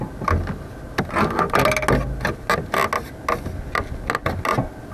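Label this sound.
soffit panel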